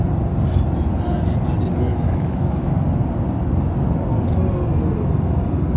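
Steady airliner cabin noise in flight: the low, even rush of the engines and airflow. A few short rustles and clicks of handling come through about half a second in and again near the middle.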